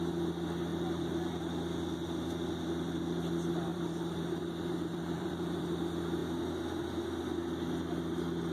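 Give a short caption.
Dash 8 turboprop's engines and propellers droning steadily at cruise, heard inside the cabin: a low hum under a few steady propeller tones, which waver briefly a few times.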